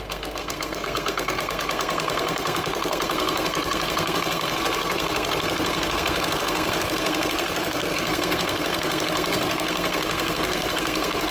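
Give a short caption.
Black domestic sewing machine stitching a seam in cotton fabric.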